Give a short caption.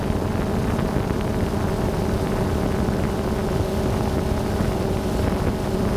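Small multirotor drone's motors and propellers, a steady buzz with several held tones, picked up by the drone's own onboard microphone along with some wind noise.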